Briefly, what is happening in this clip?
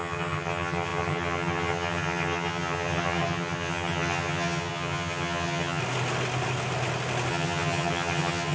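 Small rice combine harvester running steadily while harvesting rice: a constant low engine drone under an even mechanical rush from its cutting and threshing gear.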